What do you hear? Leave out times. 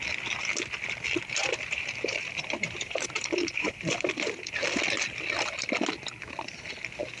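A litter of XL American Bully puppies eating dog food together: faint, irregular crunching, smacking and clicking of many mouths on kibble, with the odd small grunt.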